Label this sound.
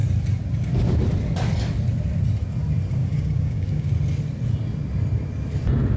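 road traffic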